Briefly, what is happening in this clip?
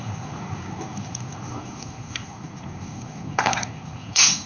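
Plastic toy food pieces and a plastic toy knife clicking and tapping against each other and the plastic tray as the pieces are cut apart and set down.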